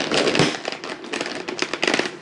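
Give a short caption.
Clear plastic blister tray of toy-figure packaging crackling and crinkling as it is handled.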